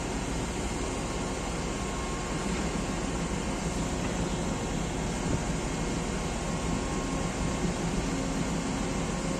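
Steady hum and hiss of a ship's machinery and ventilation fans running, with no breaks or distinct events.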